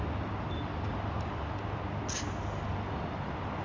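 Distant Boeing 777 Freighter's GE90 jet engines running at low thrust as it taxis: a steady, even low rumble. A short high-pitched chirp cuts in briefly about halfway through.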